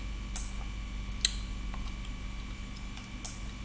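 A low steady hum with three faint, short clicks: one about half a second in, one about one and a half seconds in, and one near the end.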